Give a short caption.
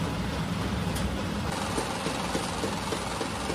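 Automatic bread-baking machine running: a steady mechanical hum and rumble.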